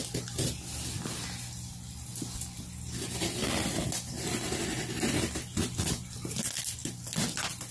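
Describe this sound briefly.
Snake shipping packaging being torn open and crinkled by hand, a run of irregular sharp tears and crackles.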